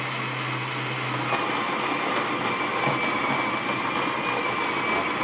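LEGO Technic machine running: a single XL motor turning gear trains and clutches through a mechanical gearbox, giving a steady whir. About a second in, the low hum drops away and a thin high whine starts and holds.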